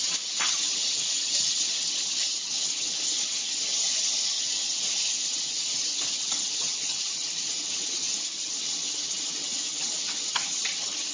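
Salmon fillet sizzling steadily in olive oil in a frying pan, with a few light clicks of a spatula against the pan.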